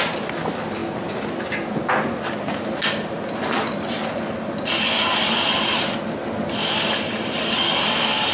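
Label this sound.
drill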